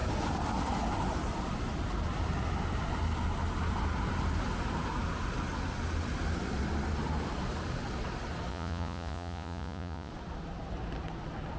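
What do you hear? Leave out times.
Road traffic passing on a wet city street.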